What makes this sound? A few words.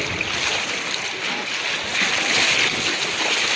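surf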